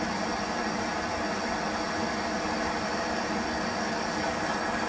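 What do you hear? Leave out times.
Handheld gas torch burning steadily, a constant rushing hiss of the flame played on a padlock's aluminum housing as it melts.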